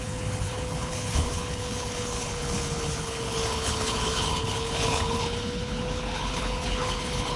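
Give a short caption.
Ambrogio L60 robotic lawnmower running on the lawn with its blade engaged: a steady motor whine whose pitch wavers and dips briefly now and then as it mows.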